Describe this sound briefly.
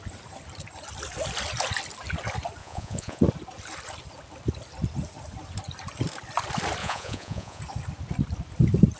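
Sea water washing and slapping against the hull of a small open boat, with irregular low thumps.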